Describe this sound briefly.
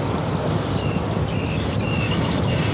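A very high, fast-pulsing insect trill, steady with brief gaps, along with scattered short high bird chirps. Under it is a steady low background noise.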